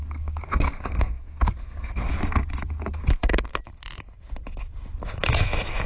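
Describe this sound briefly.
Handling noise from an action camera being gripped, turned and fixed to its mount on the hood of a Polaris Slingshot: irregular scraping, rubbing and knocks right at the microphone, over a low steady rumble.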